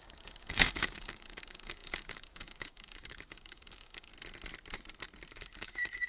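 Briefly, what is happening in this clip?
Irregular knocks, rattles and scrapes from a bicycle being ridden, over a low rumble.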